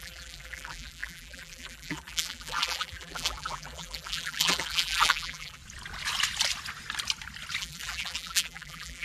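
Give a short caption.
Hands sloshing and splashing in shallow muddy water, feeling for fish, with irregular wet splashes and drips throughout.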